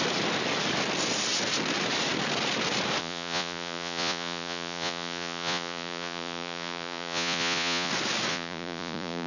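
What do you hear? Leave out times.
Loud, steady rush of wind on the microphone of a camera riding on a moving motorcycle, with the bike's road noise mixed in.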